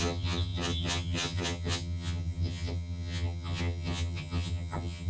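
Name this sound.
Lego pieces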